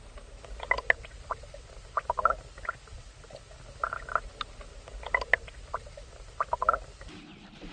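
Water lapping and slapping against a small fishing boat's hull in short clusters every second or so, over a low steady rumble that cuts off near the end.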